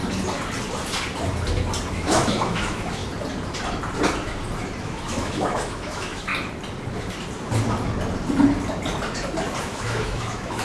Found this little blow hole in the sea cave systems near the shipwreck of Edro III. There were two fissures to "post" microphones through. This selection is a short segment extracted from a 75 minute recording. I suspended 2 Brady (Primo capsule) mics to within 50 cm of the water surface recording to Olympus LS11. I was entranced by the immediate and immersive experience. The resonance and reverberation within the cave, the subtle and gentle rhythms and splashings with the pedal note of the waves breaking just along the coast. A beautiful location, we sunbathed (17C!) and enjoyed a shimmering, calm sea in that inexplicable winter sunlight.